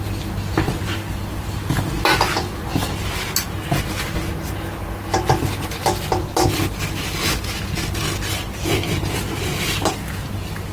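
Kitchen knife blade tapping and scraping against a wooden cutting board through a cloth, with soft rubbing of the cloth between the taps. The sharpest knocks come about two seconds in and again past six seconds.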